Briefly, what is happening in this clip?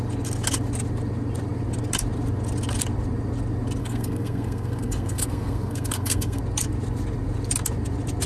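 Scattered small plastic clicks and snaps as 3D-printed backing pieces are pressed onto the inside of a plastic cable drag chain's links, over a steady low hum.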